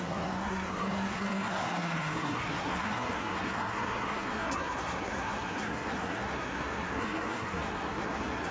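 Steady city road traffic noise. A low vehicle hum in it drops in pitch about two seconds in as the vehicle passes, then fades.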